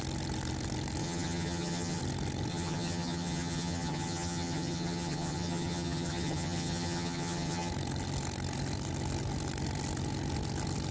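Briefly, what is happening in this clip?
Two-seat Spitfire's Rolls-Royce Merlin V12 being started.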